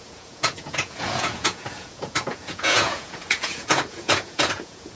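A string of light clicks and taps with brief rustles: hands handling stencil transfers and a plastic paste jar on a craft table.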